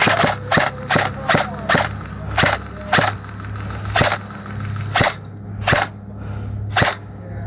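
Airsoft rifle firing single shots, about fourteen sharp cracks, several in quick succession at first and then slowing to roughly one a second.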